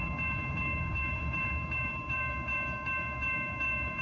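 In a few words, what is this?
crossing bell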